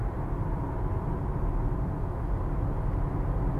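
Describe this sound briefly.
A car driving through city streets, heard from the moving car: a steady low rumble of road and engine noise.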